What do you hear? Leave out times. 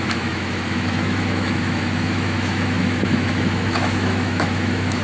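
Fuel-injected 455 Oldsmobile big-block V8 running steadily at about 1,450 rpm on an engine dyno, almost unloaded, with a few light clicks.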